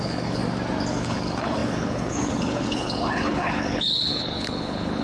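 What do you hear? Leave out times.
Outdoor hard-court football play: rubber soles squeaking sharply several times, the ball being kicked with a few dull thuds, and players calling out, over a steady low hum.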